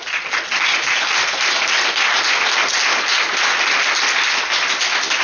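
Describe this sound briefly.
Audience applauding.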